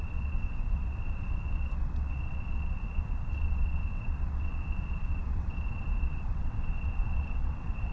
Köln Stadtgarten, place revisited a year later, attracted by the gentle sound of the crickets, further: a rain, bicycles, pedestrians, traffic
(Sony PCM D50, Primo EM172)
16 August 2016, ~22:00